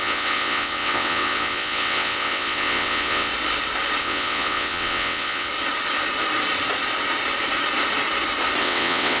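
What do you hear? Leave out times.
Steam locomotive No. 4 Loch venting steam in a loud, steady hiss.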